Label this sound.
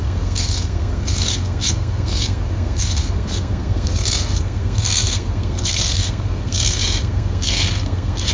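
safety razor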